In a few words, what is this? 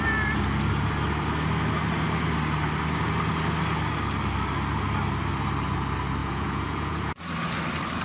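tractor engine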